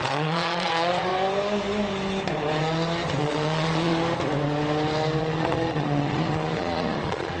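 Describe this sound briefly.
Rally car engines revving hard under acceleration, the pitch climbing and dropping back again and again as the cars shift through the gears.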